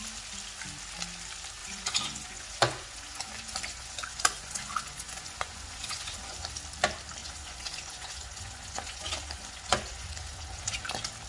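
Pork belly frying in hot oil in a nonstick pan, a steady sizzle, with several sharp cracks as eggs are broken and dropped into the fat one after another.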